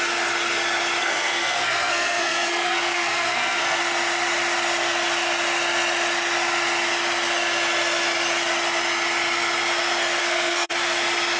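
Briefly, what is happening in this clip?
Handheld craft heat tool blowing steadily with a constant hum, drying wet ink on a glass jar.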